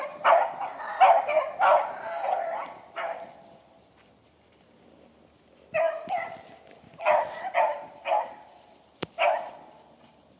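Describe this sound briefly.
A pack of four young beagles baying together in many overlapping voices.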